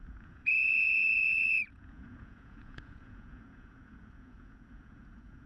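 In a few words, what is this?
whistle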